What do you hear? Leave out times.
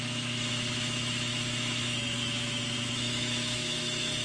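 Stick blender running steadily, immersed in soap batter of oils and lye solution as it is blended toward trace.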